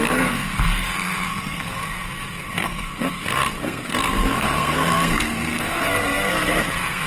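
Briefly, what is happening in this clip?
Dirt bike engine revving up and dropping back again and again as the rider accelerates and shifts along a rough track, with occasional knocks from the bike over the ground.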